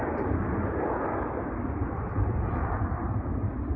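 Airplane flying past overhead: a steady rushing engine noise that eases off slightly.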